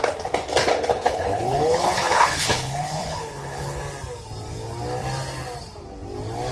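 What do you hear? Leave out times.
Chainsaw running high in a tree, its engine revving up and dropping back again and again.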